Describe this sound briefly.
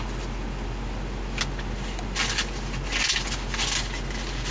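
Steady low hum inside a stopped vehicle's cab, with scattered faint clicks and rustles.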